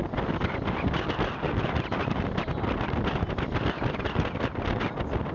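Wind buffeting the microphone over choppy sea water: a steady, rumbling rush with frequent crackles.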